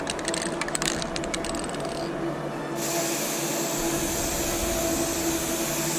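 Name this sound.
aerosol spray can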